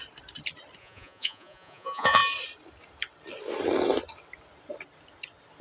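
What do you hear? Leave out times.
Close-up chewing and mouth sounds of a person eating rice with chutney by hand, with small clicks of fingers against a steel plate.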